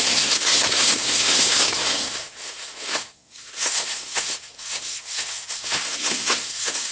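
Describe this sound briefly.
Water running and splashing in spells.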